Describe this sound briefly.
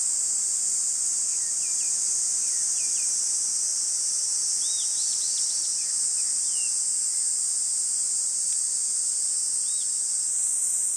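Steady high-pitched insect chorus.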